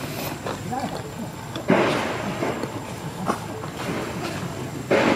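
Macaques giving two short harsh calls about three seconds apart, each starting suddenly and fading within a second, over a faint outdoor background.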